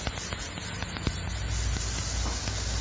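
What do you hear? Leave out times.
Pressure washer's narrow high-pressure water jet hissing steadily as it sprays onto wet, algae-covered concrete and into a film of standing water.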